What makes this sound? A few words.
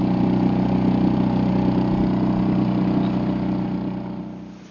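outboard motor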